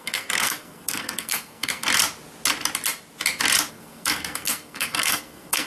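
Marlin 336SS lever-action rifle being worked by hand: the finger lever is swung open and shut repeatedly, giving a run of sharp metallic clicks and clacks from the action. The clicking stops a little before the end.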